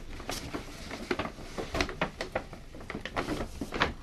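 Paper shopping bag rustling and crinkling as a cardboard shoe box is pulled out of it, a string of crackles and scrapes.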